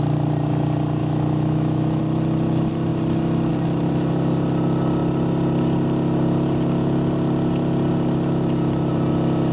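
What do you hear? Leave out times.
Motorcycle engine running steadily while riding.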